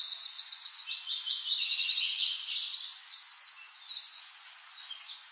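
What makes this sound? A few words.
songbirds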